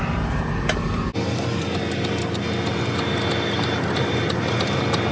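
Steady drone of an idling vehicle engine, changing abruptly about one and a half seconds in, with faint light clicks over it afterwards.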